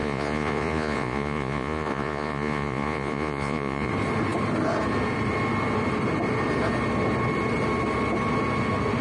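Passenger train running at speed, heard from inside the carriage: a steady rumble of wheels on track with a thin steady whine above it.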